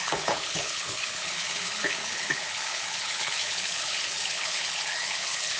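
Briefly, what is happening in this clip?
Hot oil sizzling steadily around two whole fish frying in a pan.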